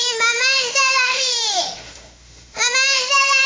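A young child calling out for his mother in long, drawn-out cries. One call falls in pitch as it trails off about one and a half seconds in, and a second call starts about a second later.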